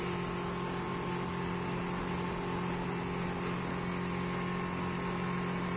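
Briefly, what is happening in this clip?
Yamaha 150 outboard motor running steadily at speed, with the rush of water spray thrown off the wake.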